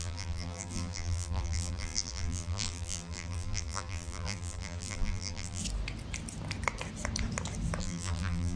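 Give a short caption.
A cat lapping a liquid treat from a squeeze pouch right at its mouth.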